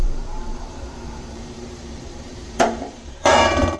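Metal kitchenware being handled: a heavy knock at the start, a short sharp tap about three seconds in, and a loud ringing metallic clink near the end, over a faint steady hum.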